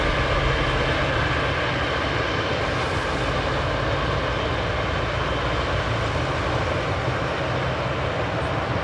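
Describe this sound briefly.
Large harvest machinery running steadily: a continuous, even mechanical noise of engine and drive with no change in pace.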